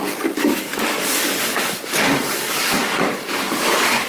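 Handling noise of a woven plastic fertiliser sack being carried: a few sharp knocks and scuffs, with longer rustles about two seconds in and again near the end.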